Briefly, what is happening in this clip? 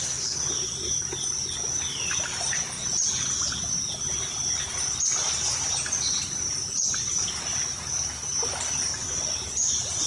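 Late-summer insects trilling steadily at a high pitch, with short, falling bird chirps scattered throughout and a few sharper, louder calls.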